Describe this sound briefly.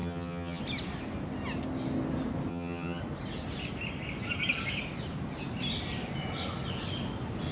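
Small birds chirping and trilling over a steady background hiss.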